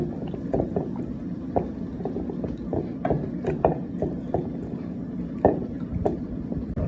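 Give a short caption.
Wooden pestle pounding cooked vegetables and beef in a wooden mortar.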